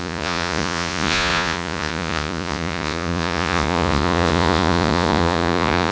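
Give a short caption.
Shore surf washing up and draining back over the sand, with wind buffeting the microphone.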